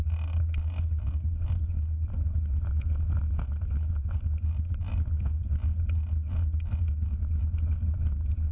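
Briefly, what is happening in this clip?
Wind rumble on a handlebar-mounted GoPro's microphone as a mountain bike rides over a rough dirt and stony track.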